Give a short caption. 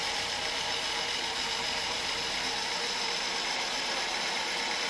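Large band sawmill running steadily: a constant mechanical drone with a steady whine over it.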